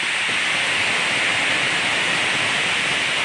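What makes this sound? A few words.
spiral separator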